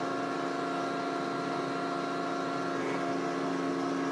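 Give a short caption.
Roadheader running: a steady mechanical hum made of several held tones, with whining tones that step up or drop out a few times.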